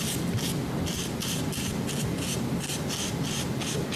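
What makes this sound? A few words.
paintbrush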